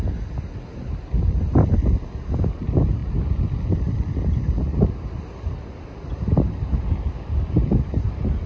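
Wind buffeting the microphone in irregular gusts, a low rumbling noise that surges several times.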